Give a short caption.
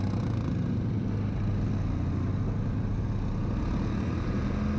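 Quad bike (ATV) engine revving up and down while riding off-road, heard close from on board the quad.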